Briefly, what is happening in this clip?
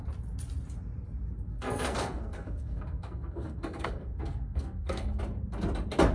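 A ring of keys jangling, with metal clicks against the lock of a snack vending machine's door as it is unlocked.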